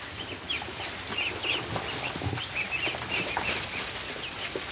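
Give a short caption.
A crowd of ducklings peeping without pause, many short high peeps overlapping, with a few sharp taps now and then.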